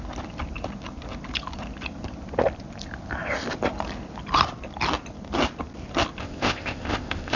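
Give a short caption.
Close-miked chewing of food.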